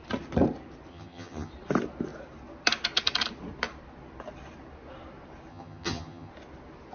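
Light clicks and taps of a metal spoon against a plastic jar of spread as it is scooped out, with a quick run of clicks about three seconds in and a sharper tap near the end.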